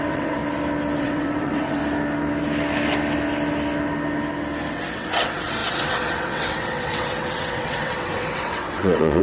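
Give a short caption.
Rubbing and scraping on a car's body panel during bodywork, with a few sharp knocks, over a steady hum.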